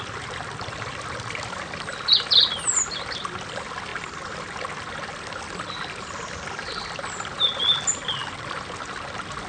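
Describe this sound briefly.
Steady rush of a flowing forest stream.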